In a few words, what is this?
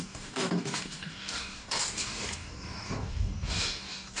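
impact wrench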